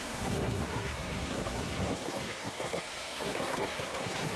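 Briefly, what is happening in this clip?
John Deere S790 combine harvester and a tractor pulling a grain cart, working alongside each other in a corn field: a steady noise of machinery mixed with wind buffeting the microphone.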